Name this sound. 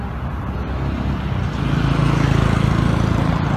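vehicle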